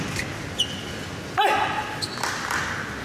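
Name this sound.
badminton rally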